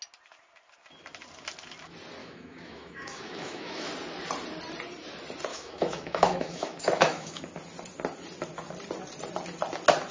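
Thick gram-flour (besan) batter being mixed by hand with water in a plastic bowl: irregular wet slaps and squelches that start about a second in and grow more frequent.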